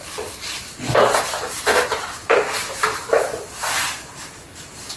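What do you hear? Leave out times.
Whiteboard eraser wiping marker off a whiteboard: a faint run of short, irregular rubbing swipes.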